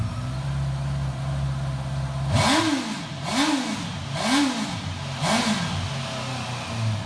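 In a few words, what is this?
motorcycle engine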